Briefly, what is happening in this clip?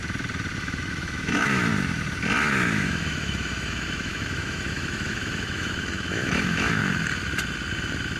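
Dirt bike engines idling, with about half a dozen quick throttle blips that rise sharply and fall back to idle.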